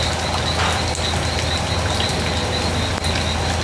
Caballo Cocha - Caballo cocha -Loreto -Perú lluvia y naturaleza
Naturaleza cerca a rio con grillos y llovizna
7 November 2012, ~21:00